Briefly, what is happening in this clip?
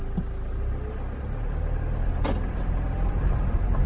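Car engine and road rumble heard from inside the cabin as the car pulls away.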